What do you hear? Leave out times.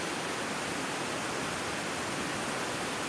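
Steady rushing of a whitewater mountain stream cascading over rocks.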